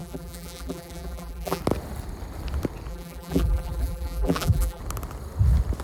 Soundscapes > Nature
walking in forest
Strolling in forest with recording by iphone.